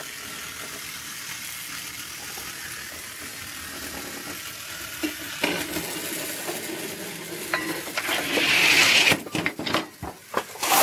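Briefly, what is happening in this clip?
A homemade chain-reaction machine running: a wooden toy train rolls along wooden track.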